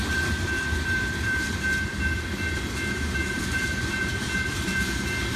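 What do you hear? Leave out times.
Freight train of covered hopper grain cars rolling past a grade crossing: a steady heavy rumble with frequent wheel clacks over the rail joints. A steady high ringing tone sounds over it.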